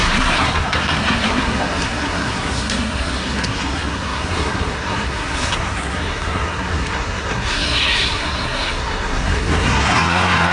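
Ashok Leyland 12-wheel lorry's diesel engine labouring at low speed under a heavy load, with a brief hiss about three-quarters of the way through; near the end the engine grows louder as it takes more throttle.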